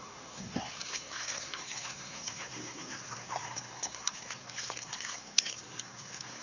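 Dogs wading in shallow lake water: faint splashing and trickling, with scattered small splashes.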